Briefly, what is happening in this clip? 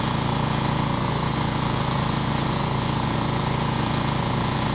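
Small gasoline engine of a Ryan walk-behind lawn core aerator running steadily at an even speed, with no change in pitch, while the machine stands still.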